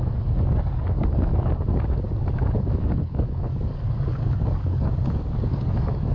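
Strong wind buffeting the microphone: a loud, steady low rumble with gusty noise above it.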